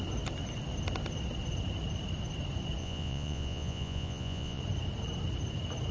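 Steady, high-pitched trilling of night insects, with a low rumble underneath and a few faint clicks about half a second in.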